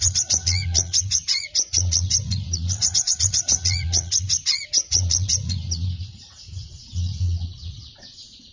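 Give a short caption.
Caged wiceh songbird singing long, rapid, high-pitched chattering trills, phrase after phrase with short pauses between them.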